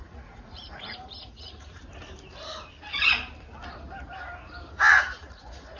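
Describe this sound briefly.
Indian ringneck parakeets calling.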